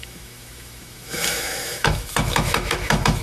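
A brief rustle, then about eight quick, sharp taps in a little over a second: a rubber stamp on a clear acrylic block being tapped down.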